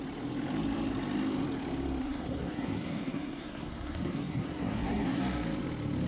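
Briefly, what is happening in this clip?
Lada saloon car's engine pulling away across a rough grassy field, its pitch rising and falling as the throttle changes.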